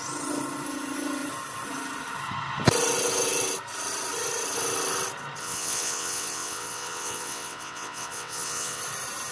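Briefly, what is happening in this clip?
Wood lathe turning a wooden spindle while a hand-held turning tool cuts into it, throwing off shavings: a continuous scraping rasp of the blade on the spinning wood that swells and eases as the cut changes, over the steady hum of the lathe's electric motor.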